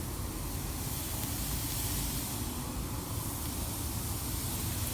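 Beef brisket sizzling on a wood-fired grill: a steady hiss.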